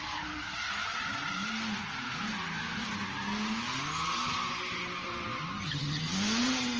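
Drift cars sliding in tandem: engines revving up and down with the throttle over a continuous screech of tyres skidding sideways.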